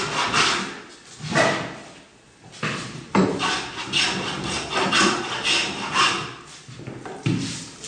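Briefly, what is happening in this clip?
Metal bench plane shaving a wooden board in a series of strokes, each a dry rasping hiss as the iron takes a light cut.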